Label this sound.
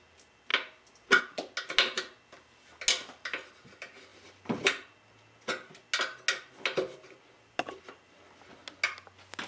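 tire iron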